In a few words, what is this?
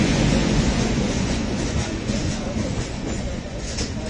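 freight train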